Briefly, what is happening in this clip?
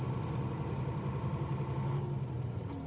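Nissan Diesel KL-UA452MAN city bus running under way, its diesel engine note swelling and easing with the road.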